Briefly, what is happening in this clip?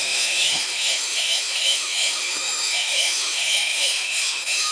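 Angle grinder with an abrasive disc grinding a steel machete blade: a steady high hiss of the disc on the steel over the steady hum of the grinder's motor, with a few faint knocks.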